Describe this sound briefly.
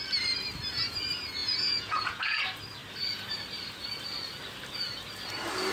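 A brood of quail chicks peeping.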